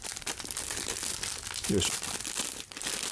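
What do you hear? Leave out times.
Clear plastic film wrapping being crinkled and torn open by hand, a dense run of crackles with no pause.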